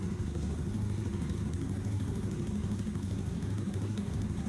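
Honda Twister's single-cylinder engine idling steadily through a Coyote aftermarket sport exhaust.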